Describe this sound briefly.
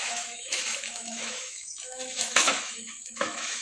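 Clear plastic storage jars with stainless-steel lids handled and set down on a marble floor: scattered knocks and clinks.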